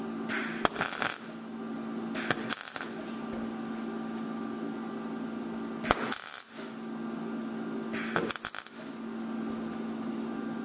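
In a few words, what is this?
welder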